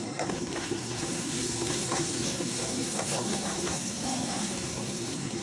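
Ground beef and onions sizzling in a nonstick frying pan while a wooden spatula stirs them, scraping and knocking against the pan a few times.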